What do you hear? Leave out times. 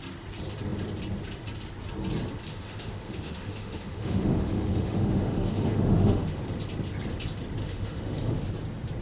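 Thunder rumbling over steady rain.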